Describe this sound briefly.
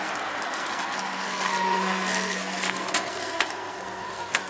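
A car passing on the street.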